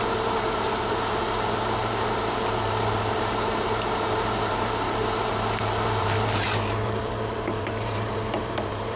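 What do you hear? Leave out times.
12-volt compressor fridge-freezer running with a steady low hum from its compressor and fan.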